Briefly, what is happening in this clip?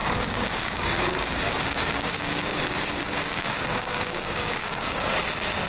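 Stick-welding arc crackling and sputtering steadily as a coated electrode burns along a circular weld on steel.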